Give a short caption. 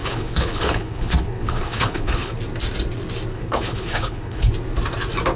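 Cardboard hobby box opened and trading card packs handled inside it: scattered rustling and light clicks and knocks.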